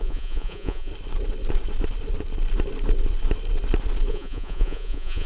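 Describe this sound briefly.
Mountain bike riding down a loose gravel track: wind buffeting the camera's microphone over a steady crunch and rattle of tyres and bike.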